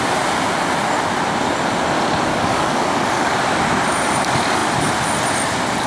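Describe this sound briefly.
Jet airliner climbing away after takeoff: a steady rushing jet-engine noise that slowly fades.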